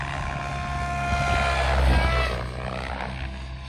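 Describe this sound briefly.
SAB Goblin 700 electric RC helicopter flying aerobatics: the rotor-blade whoosh and the whine of its brushless motor and drivetrain, swinging up and down in pitch as it swoops past.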